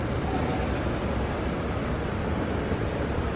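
Steady low rumbling noise of an airport terminal's ambience, even throughout with no distinct events.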